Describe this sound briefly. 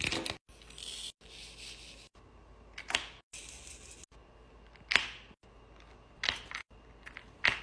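Close-up diamond painting handling sounds: an irregular run of short crackles, clicks and rustles as plastic film and a bag of resin drills are handled.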